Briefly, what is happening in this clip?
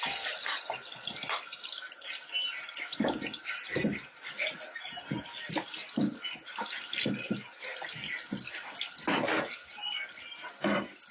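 Kitchen faucet running into a stainless steel sink, the water hiss strongest just after it is turned on. A wooden cutting board is scrubbed under the stream with a sponge.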